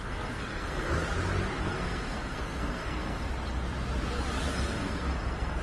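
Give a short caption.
Street traffic: a steady rumble of passing cars and buses.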